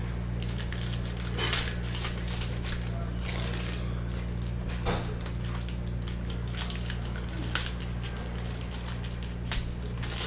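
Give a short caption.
Wrapped trading-card packs handled and stacked on a desk, their wrappers crinkling with irregular light clicks, over a steady low hum.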